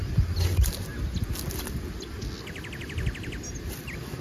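Small birds chirping outdoors, with one fast, even trill in the middle, over a steady low rumble; a single thump about a second in.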